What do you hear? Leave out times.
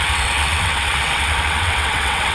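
Steady wind rushing over the camera's microphone during parachute canopy flight, dipping briefly a few times.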